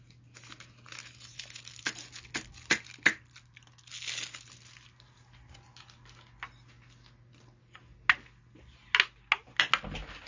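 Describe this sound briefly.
Paper food bags, tissue-paper liners and paperboard chicken boxes crinkling and rustling as they are unwrapped and opened, in irregular bursts with sharp taps and clicks between.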